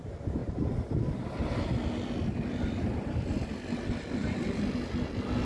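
Wind buffeting the microphone, with a steady distant engine hum that comes in about two seconds in.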